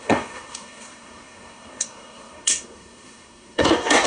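A few sharp clicks and light knocks of small hard objects being handled on a workbench, spread out at first, then a quick cluster of clatter near the end.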